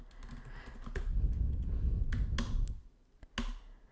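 Typing on a computer keyboard: scattered key clicks, with a low rumble under the first three seconds.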